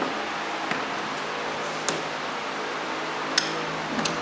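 Steady background hiss with about five light clicks and taps from handling a can of PVC cement and plastic pipe fittings; the loudest knock comes right at the start.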